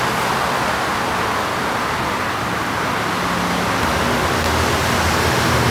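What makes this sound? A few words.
room tone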